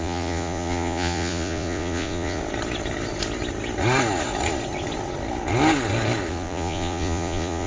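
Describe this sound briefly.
Chainsaw engine running through a cut in a tree limb.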